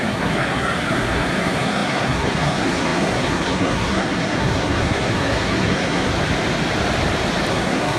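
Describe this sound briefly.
Ocean surf breaking and washing up a sandy beach: a steady rushing noise.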